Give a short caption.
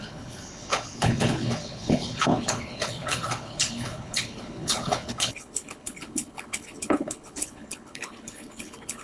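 Chopsticks clinking and tapping against bowls and a frying pan.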